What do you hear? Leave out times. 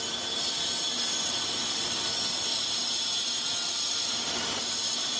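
An electric power tool running steadily and loudly, a continuous whine with a grinding hiss, that does not stop.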